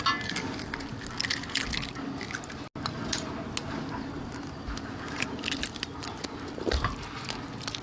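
Boiled fertilized duck eggs (balut) being cracked with a small knife and peeled by hand: irregular sharp clicks and crackles of breaking shell.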